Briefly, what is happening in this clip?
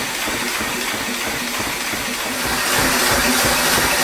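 Massey pneumatic power hammer running idle, its motor and air compressor chugging with a rapid regular pulse and a hiss of air.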